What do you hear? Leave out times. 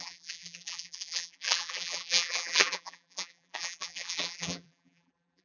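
Upper Deck Series 1 hockey card pack wrapper being torn open and crinkled.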